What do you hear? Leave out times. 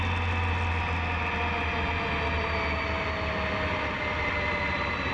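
Engine and road noise from a moving vehicle carrying the camera, with a steady low hum.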